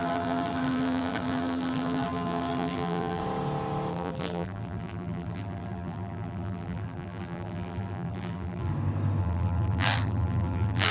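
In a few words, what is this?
vehicle engine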